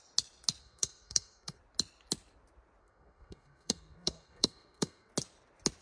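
Hammer driving a tent stake into rocky ground, sharp ringing blows about three a second. A run of eight or so strikes, a short pause, then another run.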